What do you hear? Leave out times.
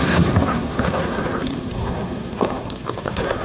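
Close-miked eating of a saucy spicy seafood-noodle stew (jjamppong jjageuli): wet, liquid mouth and utensil sounds with many small clicks, and two longer, louder noisy swells in the later part.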